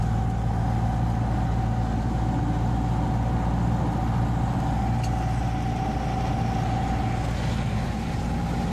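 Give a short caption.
Single-engine Cessna's piston engine and propeller heard from inside the cabin, running steadily.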